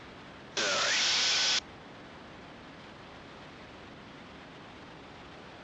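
Steady cabin noise of a Cessna T310R twin in flight, an even hiss as picked up through the headset intercom feed. About a second in, a louder burst of hiss lasts about a second, as the intercom opens briefly.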